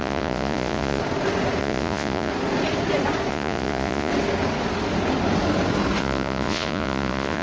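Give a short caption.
Steady roar of a stand-type LPG gas burner heating a large pot, with a few short scrapes of a metal spatula against the pot.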